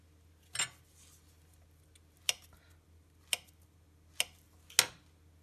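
A serrated knife slicing a banana, each cut ending in a sharp tap of the blade on the surface beneath: five taps spaced roughly a second apart.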